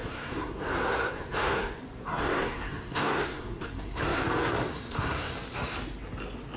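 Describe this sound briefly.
Eating sounds from a bowl of rice noodle soup: noodles slurped and chewed, with chopsticks and a plastic spoon clicking against a metal pot.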